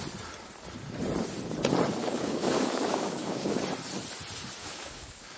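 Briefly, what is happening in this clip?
Skis sliding and turning over snow, a hissing scrape that swells and fades with the turns, with wind rushing over the microphone.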